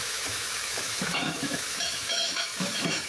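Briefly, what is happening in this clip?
Browned round steak sizzling steadily in the hot stainless inner pot of an Instant Pot, on the pot's remaining heat with the sauté setting switched off.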